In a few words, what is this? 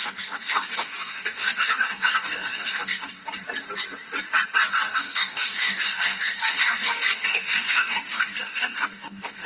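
train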